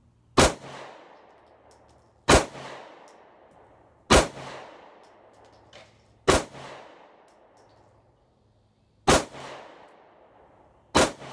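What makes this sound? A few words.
pistol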